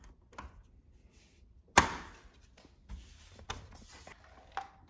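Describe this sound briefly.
A faux wood window blind's headrail being pushed back into its mounting brackets.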